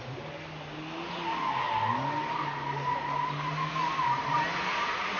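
Rally car engine revving hard through a corner while its tyres squeal in a long steady squeal. The squeal sets in about a second in and stops shortly before the end, with the engine pitch dipping and rising again under it.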